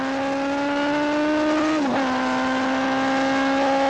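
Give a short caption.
Superbike racing motorcycle engine at high revs under hard acceleration.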